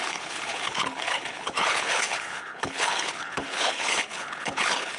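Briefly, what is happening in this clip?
A metal digging blade scraping and jabbing into dry, crumbly soil and roots, with about ten sharp irregular strikes over a steady scratching of loose dirt, as a hole is dug out by hand to get at buried scarab beetles.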